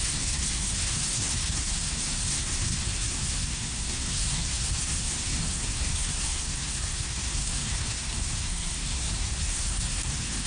river Oder floodplain, Kienitz / Letschin - wind in dry reed
river Oder floodplain, wind in dry reed
(Sony PCM D50, DPA4060)
Letschin, Germany